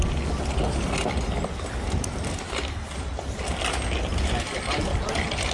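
Child's bicycle with training wheels rolling along a concrete sidewalk, giving scattered clicks and rattles over a steady low rumble.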